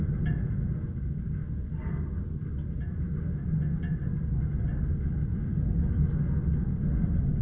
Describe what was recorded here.
contact microphones on abandoned building iron wire gates